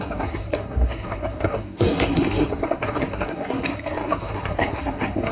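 Spatula stirring hot milk and vermicelli in a stainless steel pot as a cornstarch slurry is poured in slowly: a steady wet patter of stirring, with one sharp knock about one and a half seconds in.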